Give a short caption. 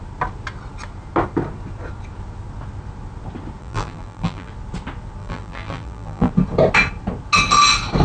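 Kitchen clatter as pans, jars and utensils are moved about and set down on a worktop.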